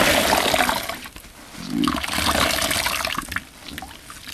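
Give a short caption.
Large yellow foam sponge squeezed by hand in a basin of sudsy detergent water: wet squelching and water gushing out in three long rushes.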